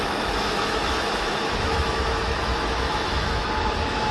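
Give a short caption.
Vehicle driving on a paved road, heard from on board the Land Rover Defender: steady engine and tyre rumble with a faint tone rising slowly.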